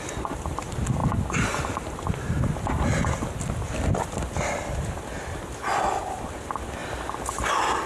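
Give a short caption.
Hands and shoes scuffing and knocking on rock as a climber downclimbs a rock face by hand, with the climber's breathing close to the body-worn microphone. The knocks and scrapes come irregularly throughout.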